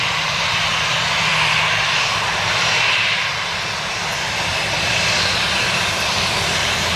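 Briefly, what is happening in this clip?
Boeing 737-700 jet engines running loud as the airliner slows on its landing roll just after touchdown.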